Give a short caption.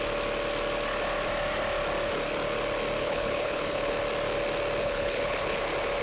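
Makita JR3050T corded reciprocating saw running flat out under load, its blade sawing through a thick nailed timber beam: a steady motor whine over the noise of the cut.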